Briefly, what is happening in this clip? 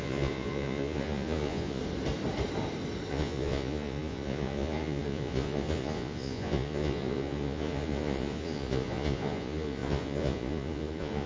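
LNER Class 801 Azuma electric train moving along the platform.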